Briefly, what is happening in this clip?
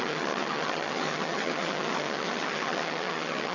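Surf breaking on an offshore reef, heard as a steady, even wash of sea noise with no single wave crash standing out.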